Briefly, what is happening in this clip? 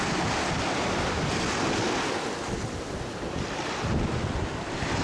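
Sea surf washing and breaking in the shallows, with strong wind buffeting the microphone.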